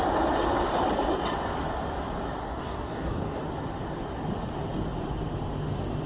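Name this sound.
train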